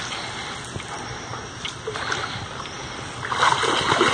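Hooked fish thrashing at the water's surface, splashing loudly at the start and fading, then splashing again about three and a half seconds in.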